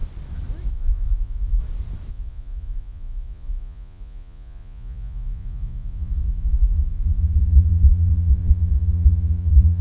wind, volleyball, basketball, park, talking